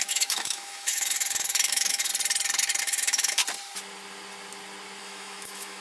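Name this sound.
bandsaw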